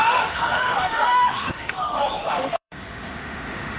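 Several voices shouting excitedly over one another as a player runs at goal. Partway through, the sound drops out briefly, then comes back as a quieter, steady outdoor hiss with faint voices.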